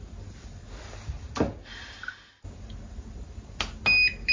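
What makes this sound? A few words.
hydrogen water generator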